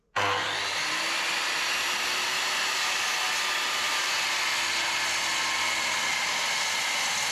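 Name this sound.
circular saw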